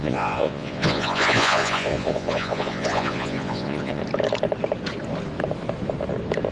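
Water splashing and sloshing as a large snook is held at the surface to be revived, the fish kicking in the hand; the strongest splashing comes about a half to one and a half seconds in.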